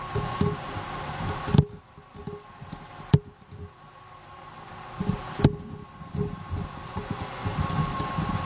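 Camera handling noise close under a vehicle: uneven low rubbing rumble with three sharp knocks, over a faint steady hum.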